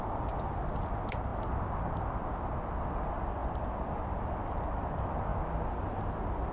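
Steady low roar of distant road traffic, with a single sharp click about a second in.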